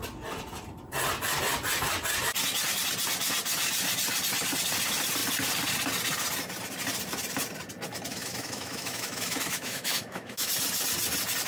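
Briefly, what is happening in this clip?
Wooden board edge being sanded by hand with skateboard grip tape used as sandpaper.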